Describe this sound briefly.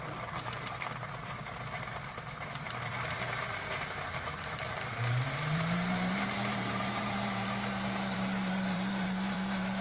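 Countertop blender running, grinding onion into a chile sauce.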